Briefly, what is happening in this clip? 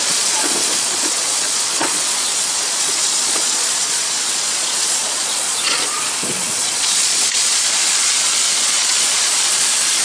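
Steaks, burger patties and chicken sizzling on a grill, a steady hiss, with a few sharp clicks of metal tongs against the grate.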